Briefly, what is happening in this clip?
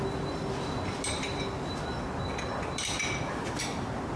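A steel hand tool clinking against the plug and housing of a front axle differential as the plug is tightened: about a dozen short, light metallic clinks at irregular intervals, several in quick pairs.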